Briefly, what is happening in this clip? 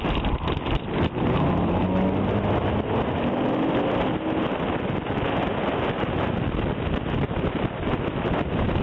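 Mazda6 being driven hard, heard through heavy wind rushing over a microphone held outside the window.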